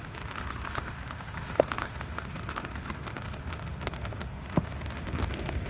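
Light rain pattering, with scattered drop ticks and two sharper taps about one and a half and four and a half seconds in.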